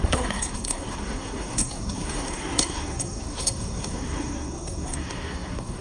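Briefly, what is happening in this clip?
Light metallic clinking and jingling of a double willow-blade spinnerbait and its hook being handled as it is worked free of a bass's mouth.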